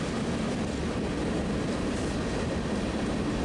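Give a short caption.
KCS grain train of covered hopper cars rolling past, a steady loud noise of steel wheels on rails.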